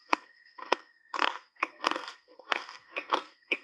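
Ice cubes coated in matcha powder being crunched between the teeth: a string of irregular sharp crunches, about two a second.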